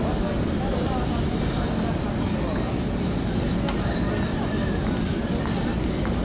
squeak og moving parts of the luggage belt. (sony d50)